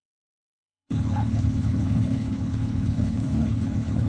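Silence for about a second, then a sudden cut in to Suzuki Jimny off-road trial vehicles' engines running with a steady low note, with faint voices.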